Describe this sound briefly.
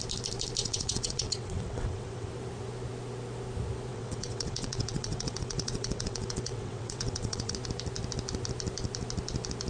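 Loose Gateron Yellow Pro linear keyboard switch pressed rapidly between the fingers: fast runs of small plastic clicks as the stem bottoms out and springs back. There are four runs, the first two louder than the last two, over a steady low hum.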